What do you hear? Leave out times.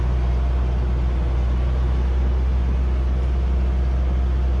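Hoa Mai truck's diesel engine running at low, steady revs, a constant low drone, as the truck loaded with acacia logs creeps downhill on a rutted dirt track.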